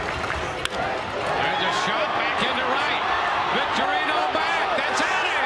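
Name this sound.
baseball crowd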